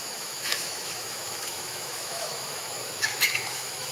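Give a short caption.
Steady high-pitched insect chorus, with a few short clicks and several faint brief calls scattered through.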